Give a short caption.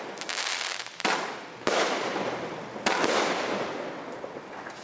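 Aerial fireworks exploding in the sky.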